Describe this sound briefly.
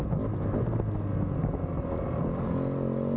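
Kove FSE 450R rally bike's 450cc single-cylinder engine being ridden hard, its pitch climbing again and again under throttle and dropping sharply when the throttle is rolled off or the next gear is taken.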